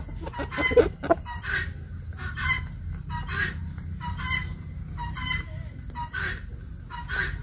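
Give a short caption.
Chickens clucking.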